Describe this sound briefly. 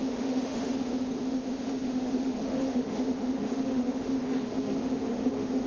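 Spray painting in a paint booth: the steady hiss of a compressed-air spray gun over the constant hum of the booth's ventilation fan.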